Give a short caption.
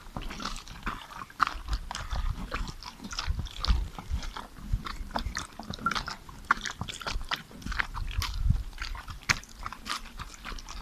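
American paint horse walking on a gravel road, its hooves crunching on the stones in an uneven patter.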